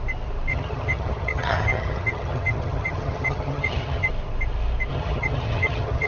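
Steady low hum of a car idling at a standstill, heard inside the cabin, with a faint short high beep repeating about two and a half times a second. A brief soft rustle comes about two seconds in.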